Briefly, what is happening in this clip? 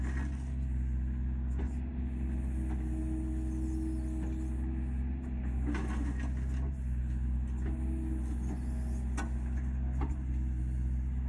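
Hyundai 55-7A mini excavator digging: its diesel engine runs steadily while the hydraulic tone comes and goes as the boom and bucket move. A handful of sharp knocks and clinks.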